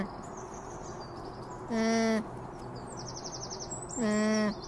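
Alpaca humming: short steady-pitched hums about half a second long, one about two seconds in and another near the end, with the tail of one at the very start. Small birds chirp steadily throughout.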